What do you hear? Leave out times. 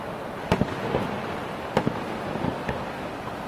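Aerial fireworks shells bursting: a string of about seven sharp bangs, some in close pairs, over steady background noise.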